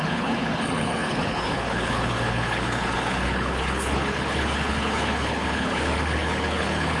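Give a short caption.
TransPennine Express Class 185 diesel multiple unit running along the platform, its Cummins diesel engines giving a deep note that shifts pitch in steps.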